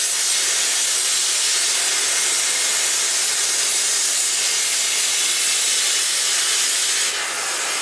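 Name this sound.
cutting torch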